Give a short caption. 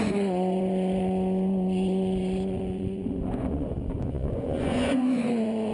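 A steady engine hum from a vehicle out of sight.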